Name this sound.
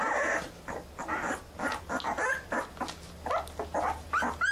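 puppy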